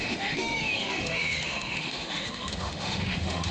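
Crackling and snapping of a large open wood fire (a burning cremation pyre) under people's voices, with a low engine hum coming in near the end.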